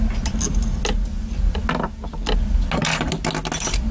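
Light clicks and rattles of small fly-tying tools handled at the vise as the thread is whip-finished and cut off at the fly's head: a few scattered clicks, the sharpest about two seconds in, then a quick cluster of them near the end.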